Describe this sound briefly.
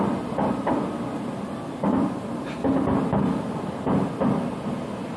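Fireworks shells bursting.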